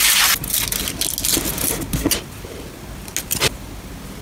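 Aluminum foil rustling and tearing, faint, over the first two seconds or so, then near silence broken by two faint clicks.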